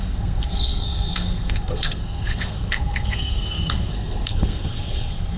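Sharp clicks and light taps, about half a dozen spread irregularly, as crisp pani puri shells are handled and filled with a steel spoon, over a steady low rumble.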